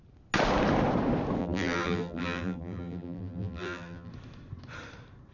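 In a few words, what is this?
bang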